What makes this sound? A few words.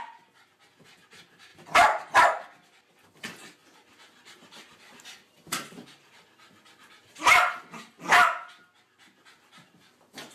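dog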